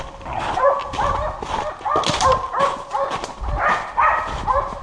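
Hunting dog barking in a quick run of short, yelping barks, about two a second, as hounds bay while working game on a boar hunt. Footsteps crunch in snow underneath.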